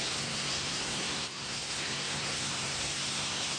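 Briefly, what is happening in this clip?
Steady sizzling of food frying on a hot griddle, a continuous hiss that stays even throughout.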